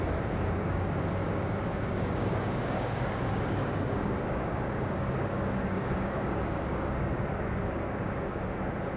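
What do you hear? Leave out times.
Vehicle engines idling in stopped highway traffic, a steady low hum over road noise.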